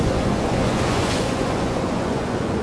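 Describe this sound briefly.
Sea surf breaking and washing over rocks, a steady rush of waves with wind.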